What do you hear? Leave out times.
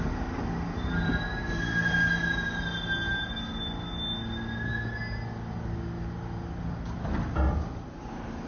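R68A subway train pulling into a station: a loud rumble of wheels on rail that fades as it slows.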